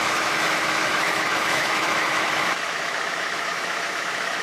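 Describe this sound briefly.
Compact utility tractor's diesel engine running steadily.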